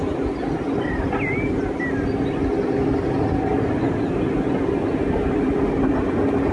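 The Jacobite steam train running: a steady low rumble that grows slightly louder toward the end. A few short bird chirps come between a half and one and a half seconds in.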